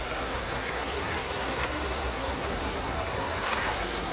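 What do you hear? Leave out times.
Steady outdoor background hiss with a few faint, short bird chirps now and then.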